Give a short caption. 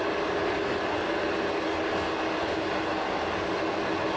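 Passenger train running steadily at speed, heard from inside the carriage: an even rumble and rush of running noise with a constant hum.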